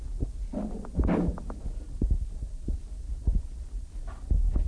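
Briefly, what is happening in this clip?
Handling noise from a hand-held phone microphone.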